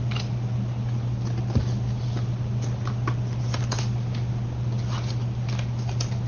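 A few faint, scattered clicks of trading cards and plastic being handled, over a steady low electrical hum.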